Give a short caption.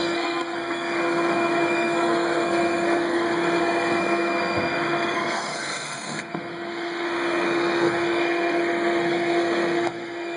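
Cordless DeWalt impact wrench driving an impact-rated hole saw into thick steel plate.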